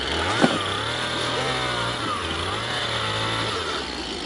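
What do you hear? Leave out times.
A motor vehicle's engine running, its low hum shifting up and down in pitch.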